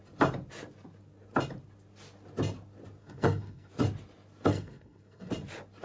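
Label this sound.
chisel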